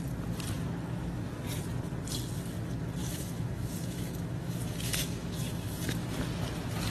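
Boning knife cutting through the fat of a Japanese Black wagyu outer plate, with short wet squishing and tearing sounds at irregular intervals as the fat layer is peeled back by hand. A steady low hum runs underneath.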